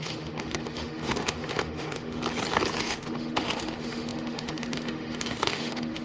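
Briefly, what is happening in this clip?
Clear plastic parts bags holding bolts crinkling irregularly as gloved hands handle and turn them over. A steady low hum runs underneath.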